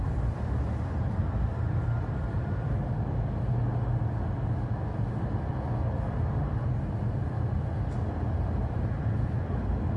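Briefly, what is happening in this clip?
Tram running along its track, a steady rumble of wheels on rails and running gear, heard from inside the tram.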